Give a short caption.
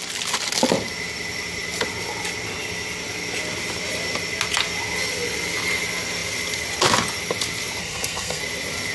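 Scattered clicks and knocks of a cardboard smartphone retail box being handled as its lid is pulled off and the phone is lifted from its tray.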